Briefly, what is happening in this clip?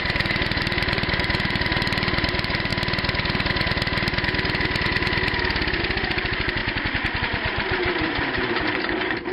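Freshly overhauled 1947 J.A.P. Model 5 air-cooled single-cylinder engine running steadily and well.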